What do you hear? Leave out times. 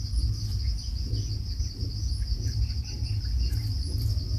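Insects trilling in a steady, high, unbroken drone, over a constant low rumble.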